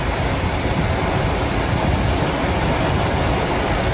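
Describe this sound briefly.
Heavy thunderstorm downpour: dense, steady rain noise with a low rumble underneath.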